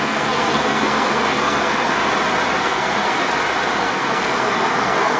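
Steady highway traffic noise: an even rush with no single vehicle or event standing out.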